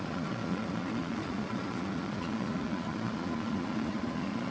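Steady hum of a running machine in the workshop, holding one constant pitch, with a couple of faint clicks about two seconds in.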